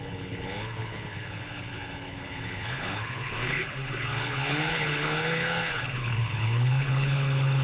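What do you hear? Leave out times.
Snowmobile engine running under way, its pitch rising and falling with the throttle.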